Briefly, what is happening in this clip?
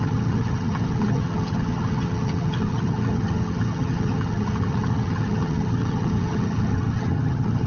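A machine running steadily: a constant low hum that does not change in speed.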